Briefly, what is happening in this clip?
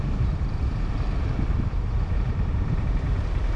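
Steady low rumble of road and wind noise from a moving car, with a few brief louder swells.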